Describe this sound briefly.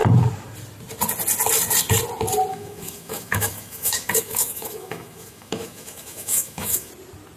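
Small metal and plastic parts of a USB-C cable plug being handled and worked on a workbench.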